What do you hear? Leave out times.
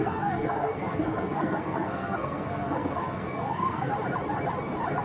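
The two NEMA 17 stepper motors of a 4xiDraw belt-driven pen plotter whine as the pen head draws, their pitch gliding up and down constantly as the motors speed up, slow down and change direction along the strokes.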